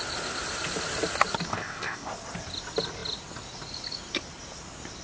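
Insects chirping in quick pulsed runs, twice, over a faint hiss, with a few faint clicks.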